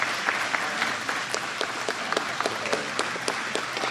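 Audience applauding: many people clapping steadily, a dense patter of hand claps.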